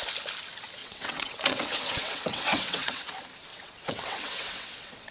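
Kayak paddle strokes splashing and churning the water, loudest at the start and easing off, with scattered short knocks.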